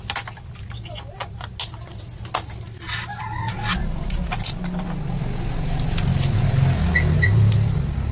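A few sharp clicks and taps as a TV flyback transformer and its circuit board are handled, then a low rumble swells over several seconds and is loudest near the end.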